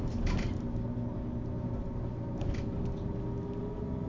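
Mercedes-Benz O 530 G Citaro articulated bus's diesel engine running at a steady, even speed, with two short hisses about half a second and two and a half seconds in.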